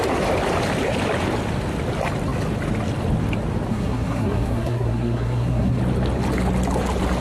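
Small waves lapping and splashing against the shoreline rocks, with a low steady motor hum from a boat setting in about halfway through.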